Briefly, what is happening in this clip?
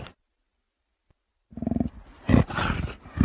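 Leopard calling.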